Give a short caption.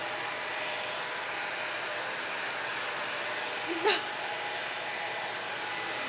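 Revlon 360-surround hair dryer with an AC motor running steadily: a rush of air with a faint steady whine, blowing down onto short hair.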